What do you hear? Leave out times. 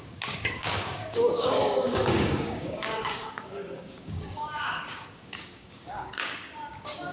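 Badminton rackets striking a shuttlecock, sharp pops at irregular intervals, with thuds of footfalls and voices of players in the hall.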